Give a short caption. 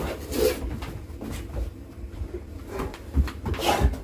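A dog vocalizing indoors with several drawn-out, voice-like groans and whines that bend in pitch, between short clicks and knocks of movement.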